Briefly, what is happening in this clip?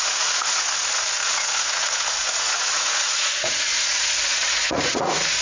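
Pre-cooked boiled rice frying in hot oil in a wok, a steady sizzling hiss. A metal ladle scrapes and knocks against the wok now and then as the rice is broken up and spread out.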